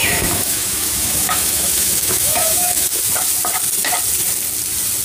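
Chopped onions, garlic, ginger and green chillies frying quietly in oil in a non-stick pan, a steady soft sizzle, while a spatula stirs them with a few light scrapes and taps against the pan.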